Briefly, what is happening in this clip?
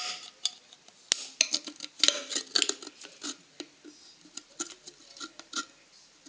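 Utility knife blade scoring and cutting the thin aluminium bottom of a soda can: irregular scrapes and sharp clicks, some in quick clusters.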